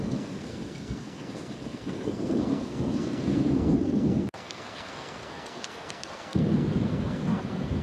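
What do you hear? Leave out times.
Strong storm wind buffeting the microphone, loud enough to drown out the waterspout's own roar.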